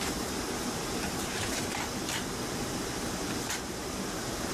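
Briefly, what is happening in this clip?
Steady low machine rumble, with a handful of scattered sharp clicks and knocks.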